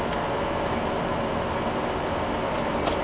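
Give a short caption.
Cooling fans of a running IBM System x3950 X3 rack server, a steady even noise, with a few light metallic clicks and taps as the steel top cover is laid on and slid shut.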